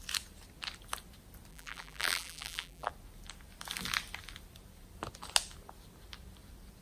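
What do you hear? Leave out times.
Plastic piping bag crinkling and crackling as it is squeezed to push foam beads out into clear glue. Faint, scattered short crackles and rustles.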